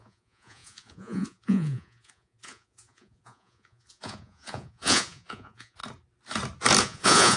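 Cordless impact driver hammering in short bursts as it turns the forcing screw of a crankcase splitter, pressing apart the two halves of a Stihl 064 chainsaw's crankcase. The longest and loudest bursts come near the end.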